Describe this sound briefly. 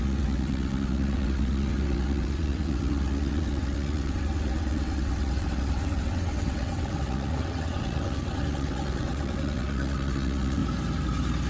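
Pierce-Arrow V12 flathead engine idling steadily.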